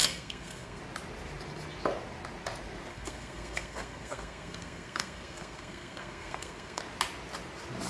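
Cardboard retail box of a Mi Band 4 being handled and opened by hand: paperboard sliding and rubbing, with scattered light taps and clicks, the sharpest about half a second, two and seven seconds in.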